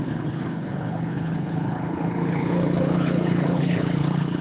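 A motor engine running, growing louder about two and a half seconds in and easing off again near the end, as if passing by.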